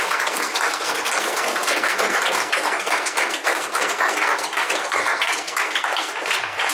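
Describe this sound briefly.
Small seated audience applauding steadily, a dense patter of many hands clapping.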